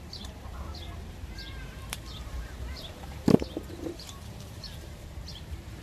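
A bird repeating a short, high, falling chirp at an even pace, about three chirps every two seconds, over a low rumble. A single thump a little past halfway through is the loudest sound.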